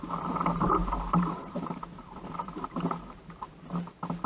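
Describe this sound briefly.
Hobie Outback kayak on the water: small irregular knocks and creaks from the hull and fishing gear, over a steady low hum.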